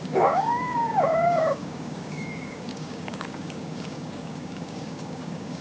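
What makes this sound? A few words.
cat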